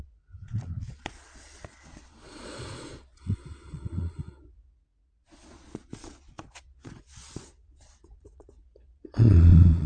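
Paper rustling and fingers rubbing over the pages of a comic book held close to the microphone, with small clicks and scrapes, then a louder rustle about nine seconds in as a page is turned.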